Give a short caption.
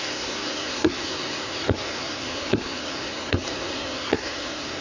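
A birch log wedged on the blade of a Cold Steel shovel is struck down again and again to split it.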